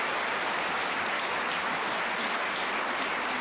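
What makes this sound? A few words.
audience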